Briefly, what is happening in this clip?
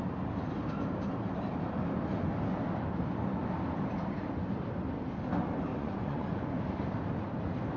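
Oil train tank cars rolling steadily past: a continuous rumble of steel wheels on the rails, with faint clicks as the wheels cross rail joints.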